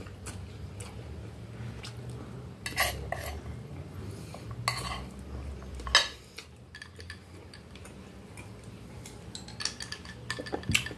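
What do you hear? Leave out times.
Metal fork clinking and scraping against a glass plate while scooping rice and meat. The clicks come in scattered clusters with quieter stretches between.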